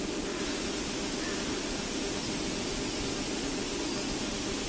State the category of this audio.
Soundscapes > Nature